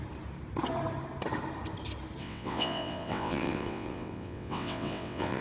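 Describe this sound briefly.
Tennis balls struck by rackets and bouncing on a hard court.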